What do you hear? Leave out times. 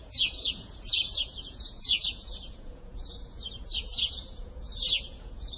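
House sparrow chirping.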